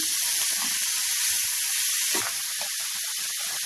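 Food sizzling in hot oil in a frying pan: a steady hiss dotted with small crackles.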